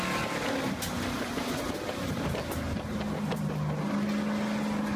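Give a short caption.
V8 race car engine heard from inside the cockpit, loud and at racing speed.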